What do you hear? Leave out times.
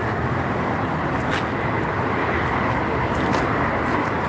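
Steady rush of road traffic from the adjacent highway bridge, an even, unbroken noise with no single vehicle standing out, and a few faint clicks over it.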